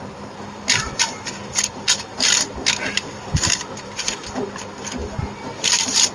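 A sheet of oiled notebook paper crinkling and crackling as a hand presses it against the inside of an aluminium pressure cooker. The crackles come in irregular clusters, with the loudest between about a half and three and a half seconds in and again near the end.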